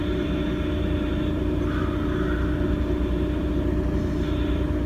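Steady low rumble with a constant hum underneath.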